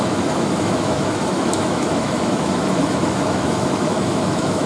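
Thick ghugni, a yellow pea and potato curry, boiling steadily in an open pan as its liquid cooks down near the end of cooking.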